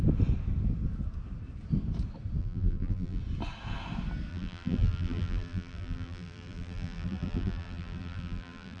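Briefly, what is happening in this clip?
Hands working among engine-bay hoses.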